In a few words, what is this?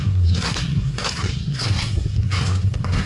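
footsteps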